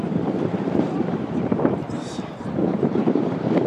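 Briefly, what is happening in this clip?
Wind buffeting the camera microphone, a rushing noise that rises and falls in gusts.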